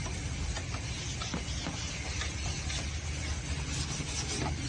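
Toothbrush scrubbing dry dirt loose from plastic engine-bay trim: a soft scratchy brushing with a few faint ticks, over a steady low rumble.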